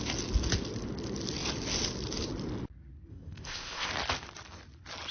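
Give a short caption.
Clear plastic packaging around a silicone dashboard pad crinkling as it is handled. It gives a long spell of dense crackling.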